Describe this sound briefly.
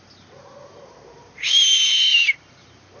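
Domestic pigeons making short, repeated calls, with wing flapping.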